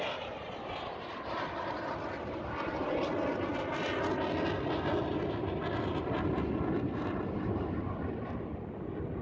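Military jet flying past overhead: a loud, steady jet rush that builds to a peak about halfway through and then eases off, with a tone that slowly falls as it passes.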